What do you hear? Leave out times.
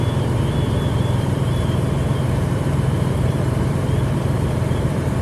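Fire engine running steadily while pumping water through charged hose lines, a constant low engine hum.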